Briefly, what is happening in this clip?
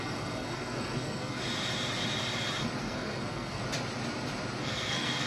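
CNC lathe cutting a thread on a hydraulic cylinder tube with a threading tool.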